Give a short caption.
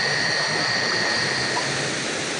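Steady rush of a nearby river.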